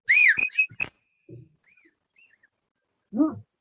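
A man whistling an imitation of the common hawk-cuckoo's (papiha, the brain-fever bird) call. It opens with one loud note that rises and falls, followed by a few quick short notes, with fainter notes about two seconds in.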